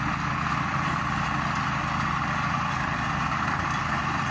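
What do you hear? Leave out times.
Small walk-behind rotary tiller engine running steadily under load as its tines churn the soil.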